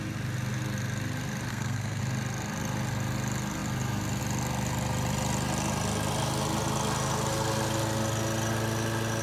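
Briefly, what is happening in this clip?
Stand-on zero-turn lawn mower engine running steadily.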